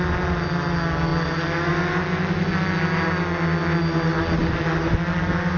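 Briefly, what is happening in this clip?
Quadcopter's electric motors and propellers whining, heard close up from its onboard camera. Several tones waver up and down as the throttle changes, over a rumble of wind and prop wash.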